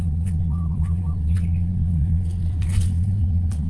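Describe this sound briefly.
A steady low motor hum runs underneath a few sharp clicks and crunches of people eating crispy rice pancake wrapped in fresh leaves.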